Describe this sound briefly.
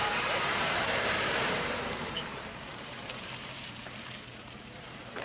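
A white Ford LTD Crown Victoria on oversized rims rolls slowly past.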